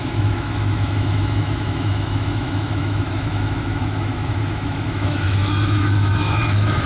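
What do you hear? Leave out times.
Komatsu PC300 hydraulic excavator's diesel engine running steadily. It swells louder a few times as the boom and swing are worked.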